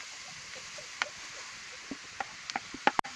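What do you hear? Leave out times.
Wooden spatula scraping grated carrot off a plate and knocking against the plate and the pan, with a faint sizzle of carrot in hot ghee underneath.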